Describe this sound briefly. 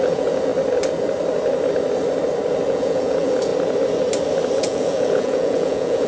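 A forge running with a steady, loud rushing roar, with a dozen or so faint light metal taps scattered through it.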